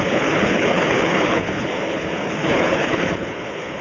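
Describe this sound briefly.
Steady rushing noise with a low hum on the flight deck of a Boeing 767 taxiing, from its idling engines and air conditioning.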